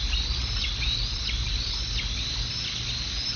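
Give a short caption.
Juvenile bald eagles squeeing.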